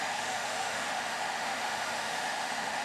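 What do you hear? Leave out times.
Electric hair dryer running steadily.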